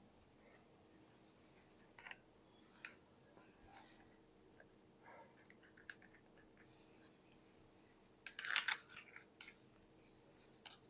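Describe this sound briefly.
Metal accessories being fitted by hand onto a CO2 (MIG) welding torch: scattered clicks and clinks of small hard parts.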